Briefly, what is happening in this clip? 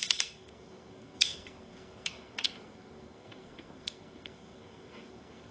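Socket ratchet wrench clicking in short runs as bolts on a motorcycle engine are turned, with scattered single metallic clicks and clinks of tools.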